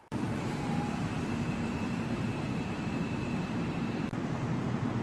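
Subway train noise on the platform: a loud, steady rumble with a thin high whine held above it, cutting in abruptly about half a second in after quiet street sound.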